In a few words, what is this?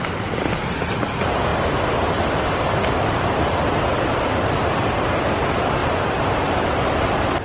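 river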